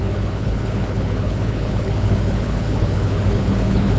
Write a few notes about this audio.
A big street cleaning truck passing by in the night.